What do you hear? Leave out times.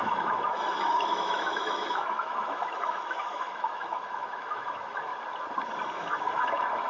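Underwater bubbling and gurgling of a scuba diver's exhaled air, swelling and easing, with a short hiss several times.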